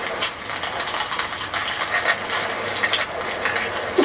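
Close-miked eating sounds in ASMR style: chewing with a rapid, irregular run of small clicks and crackles.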